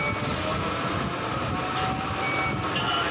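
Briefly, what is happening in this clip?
Steady loud rumble inside a tower crane cab as the operator works the joysticks and the crane moves, with a few short high beeps.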